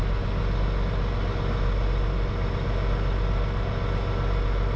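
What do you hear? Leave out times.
Heavy diesel tractor engine running steadily, a constant low drone heard from inside the closed cab.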